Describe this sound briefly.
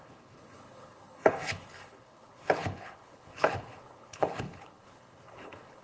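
Chef's knife slicing through a peeled ripe mango and knocking on a wooden cutting board.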